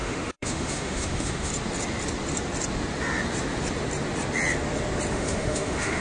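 Crows cawing a few short times over a steady rushing background, the loudest call near the end.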